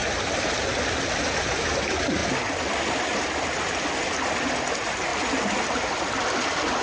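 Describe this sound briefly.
Water flowing fast along a narrow stone channel, a steady rushing.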